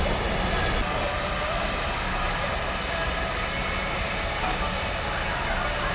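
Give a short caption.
Standing steam locomotives, among them the GWR Manor class 4-6-0 7812 Erlestoke Manor, simmering and hissing steam at rest.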